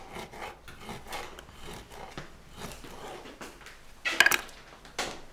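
A serrated kitchen knife cutting through a block of hard cheese, with repeated short strokes and taps on a wooden chopping board. A louder clatter comes about four seconds in.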